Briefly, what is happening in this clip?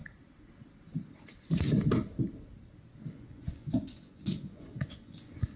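Irregular taps, thumps and scrabbling of a kitten pouncing at a feather wand toy on a hardwood floor.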